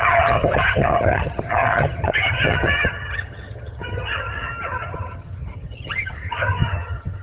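A pack of beagles baying on rabbit tracks, several voices overlapping in drawn-out bawls and shorter chops. The pack is split and running two separate rabbit tracks at once.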